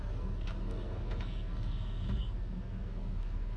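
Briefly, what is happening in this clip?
Low, steady rumble of a vehicle engine running as a boat trailer is moved slowly across the ramp lot.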